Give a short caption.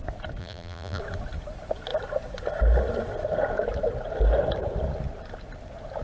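Muffled underwater water sound picked up by a submerged camera: gurgling and sloshing with a steady hum under it and a few dull thumps.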